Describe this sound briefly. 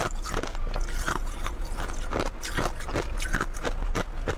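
Thin sheets of clear ice being bitten and crunched, close-miked: a dense, continuous run of sharp cracks and crackling crunches.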